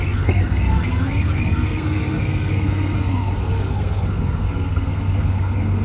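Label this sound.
warning alarm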